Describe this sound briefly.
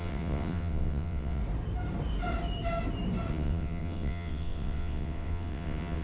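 A freight train of hopper cars rumbling and clattering past close alongside on the next track, heard from a moving passenger train. Steel wheels squeal high several times.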